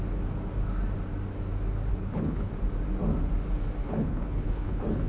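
Room tone in a classroom during a pause in speech: a steady low electrical hum, with a few faint, indistinct murmurs.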